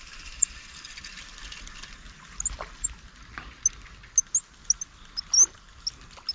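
Small birds chirping in quick, irregular short high notes, with a few soft knocks or rustles in between.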